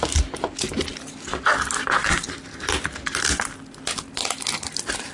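Clear adhesive tape being pulled off its roll and pressed onto cardboard, with crackling and crinkling of tape and cardboard in the hands. Louder rasps of tape unrolling come about one and a half seconds in, again half a second later, and near the middle.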